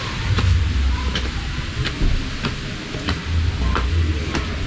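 Sharp clicks at a steady pace, about three every two seconds, over a low rumble.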